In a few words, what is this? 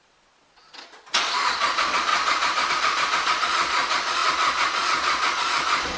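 car starter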